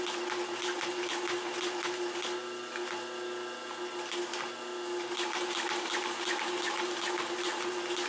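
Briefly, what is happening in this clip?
Industrial sewing machine with a custom-made presser foot stitching an upholstery cover down over foam channels.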